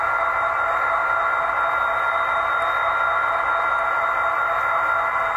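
SoundTraxx Tsunami2 sound decoder in an Athearn Genesis SD60E model locomotive playing a recorded EMD diesel engine running steadily, with a steady high whine over the engine noise.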